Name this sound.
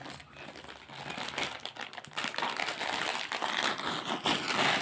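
plastic packet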